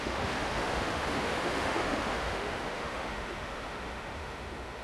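Ocean surf: a single wave surges in, swelling to a peak about one and a half seconds in, then slowly washes back out.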